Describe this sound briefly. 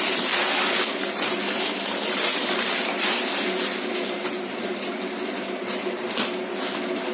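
Thin clear plastic packaging bag crinkling and crackling as it is handled and pulled open around a folded cloth backdrop.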